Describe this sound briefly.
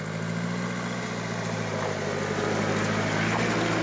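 Mercedes E 220 d All Terrain's four-cylinder diesel engine pulling the car slowly along a rough dirt track, its note rising and falling, with tyres crunching over dirt and stones.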